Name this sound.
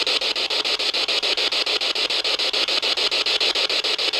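hiss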